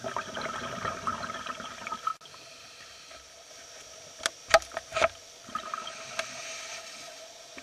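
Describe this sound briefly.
Scuba breathing through a regulator heard underwater.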